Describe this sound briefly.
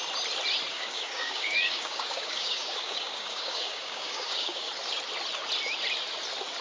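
Steady running water, like a babbling stream, with a few short bird chirps now and then.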